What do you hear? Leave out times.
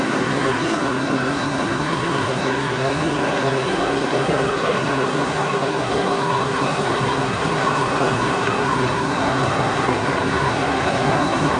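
Fire truck's diesel engine running steadily at idle: an even hum with a few held tones.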